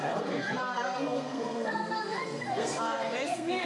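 Overlapping chatter of a group of people, adults and at least one child, talking at once as they greet one another.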